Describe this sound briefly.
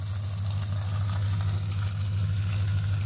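Goat chops and chicken pieces sizzling in their juices in a grill pan, a steady fine crackle, over a constant low hum.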